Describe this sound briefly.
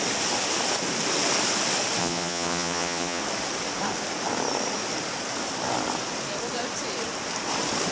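Rushing river white water, a steady noise that slowly fades as the raft drifts from the rapids into calmer water.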